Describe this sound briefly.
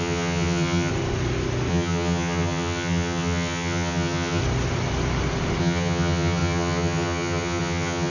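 Walk-behind concrete power trowel running steadily, its petrol engine turning the steel blades over a fresh concrete slab.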